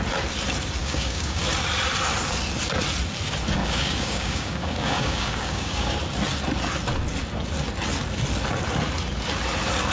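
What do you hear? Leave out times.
Hands squeezing and working soapy sponges coated in a baby-powder paste.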